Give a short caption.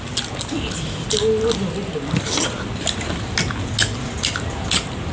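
Close-up chewing and biting of crispy deep-fried Meitei bora fritters: irregular, sharp crunches scattered over softer mouth sounds.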